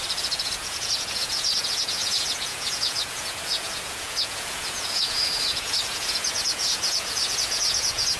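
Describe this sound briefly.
Baya weavers chattering at their nests.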